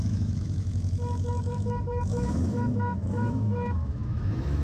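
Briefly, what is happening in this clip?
Motorcycles and a trike ride slowly past with their engines running.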